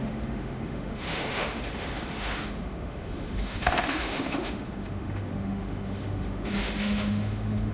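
Ice being pushed by hand into a plastic barrel of water, heard as three scraping bursts with a sharp knock about three and a half seconds in, over a faint low hum.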